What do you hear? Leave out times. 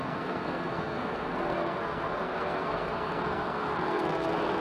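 Spec Corvette's V8 engine running hard at steady speed round the oval, heard from inside the car with heavy wind and road noise.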